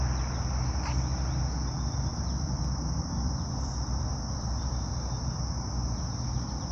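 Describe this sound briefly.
Steady, high-pitched chorus of insects droning without a break, with a low steady hum underneath.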